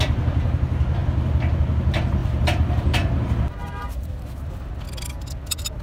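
Low engine rumble of a motor vehicle running for a few seconds, broken by a few sharp metal clinks, then cut off abruptly. A brief horn-like toot follows just after it, and a few faint clicks come near the end.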